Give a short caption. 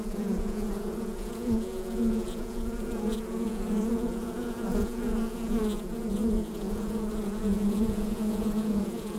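A honeybee hive buzzing: many bees humming together in a steady, dense drone that swells and dips slightly in loudness.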